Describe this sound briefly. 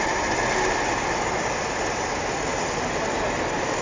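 Steady rushing of a fast, swollen river.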